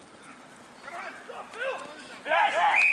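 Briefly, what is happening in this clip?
Men shouting on a rugby pitch as a try is scored.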